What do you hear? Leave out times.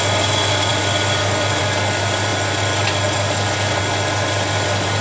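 Rice polishing machine running steadily, its electric motor humming under the rush of the milling drum, while polished rice pours from the outlet chute.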